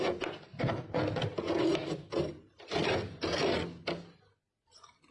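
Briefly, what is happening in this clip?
Thick freezer frost being scraped off inside a freezer: fast, repeated rasping, crunching strokes in long runs.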